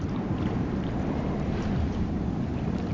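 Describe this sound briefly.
Small boat being rowed through the water: irregular light splashes and swishes of the oars over a steady low background noise.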